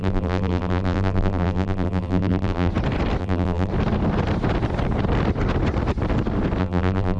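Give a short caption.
Wind buffeting the microphone over the steady noise of a fishing boat running fast over the sea, with the hull slapping through the waves and spray.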